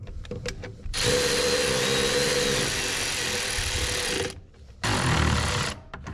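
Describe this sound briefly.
A power tool running in steady stretches.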